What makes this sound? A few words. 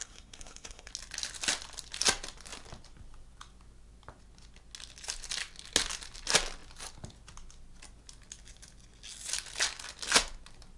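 card pack wrapper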